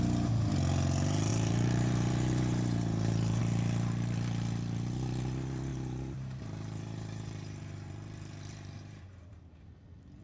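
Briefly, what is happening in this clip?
Ural sidecar motorcycle's flat-twin engine, running on Keihin 40 CVK carburetors, growing louder as the bike approaches.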